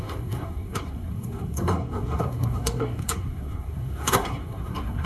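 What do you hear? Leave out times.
Irregular clicks, knocks and rattles of hand work on an AC condenser while its fan motor is being removed, coming in scattered clusters over a steady low hum.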